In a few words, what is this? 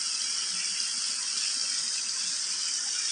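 pouring water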